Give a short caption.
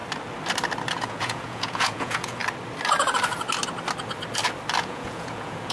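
Plastic clicking and rattling as a clear plastic toy drum magazine holding loose balls is handled and turned over.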